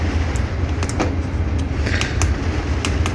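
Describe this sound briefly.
Chinese diesel heater running with a steady low hum, and irregular sharp clicks as the buttons on its controller are pressed.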